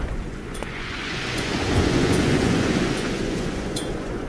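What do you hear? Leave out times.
Waves washing against a rocky shore.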